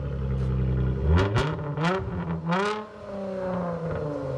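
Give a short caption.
2012 Dodge Charger's 3.6-litre V6 with the resonator and both mufflers deleted (straight pipes, factory catalytic converters kept) and running loud.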